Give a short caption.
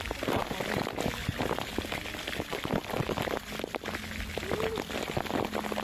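Water pouring from a pool's water spout and spattering close by, a dense, steady patter of drops like heavy rain.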